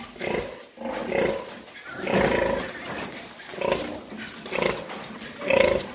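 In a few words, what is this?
pig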